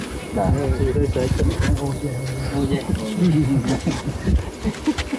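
People talking in conversation, with a few short knocks.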